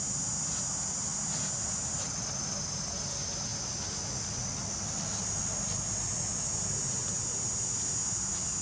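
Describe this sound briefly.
A steady, high-pitched drone of insects, with a few short scrapes and knocks of a shovel blade digging into dry, stony soil.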